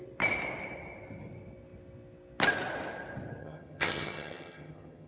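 Three hits of metal baseball bats on balls, about two and then one and a half seconds apart, each a sharp crack with a brief ringing ping. Each hit echoes long in a large indoor hall.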